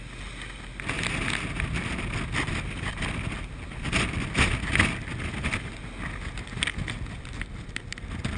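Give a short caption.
Wind gusting across the open deck of a research ship in heavy seas, buffeting the microphone, with waves and spray rushing along the hull and a few sharp knocks.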